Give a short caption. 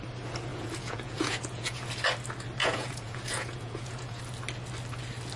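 Close-up eating sounds: chewing a mouthful of burrito bowl while a fork scoops and clicks in the bowl, giving a run of short smacks and clicks.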